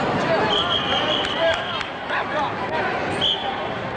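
Referee's whistle stopping the wrestling: one long blast of about a second, then a short toot near the end, over shouting spectators and a few sharp knocks.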